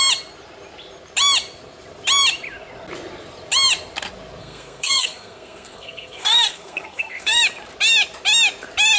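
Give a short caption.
A scimitar babbler calling.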